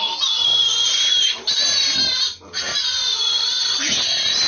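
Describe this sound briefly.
A litter of young piglets squealing.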